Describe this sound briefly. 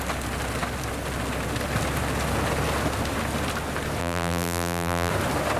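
Railway rotary snowplow cutting through hard-packed snow: a loud steady low drone from the machine and its spinning rotary wheel, over a constant hiss and patter of thrown snow and ice.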